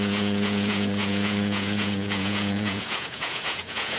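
A man's voice holds one long sung note of an Amazonian icaro. The note ends about three seconds in. A shacapa leaf-bundle rattle is shaken in a quick, even rhythm throughout.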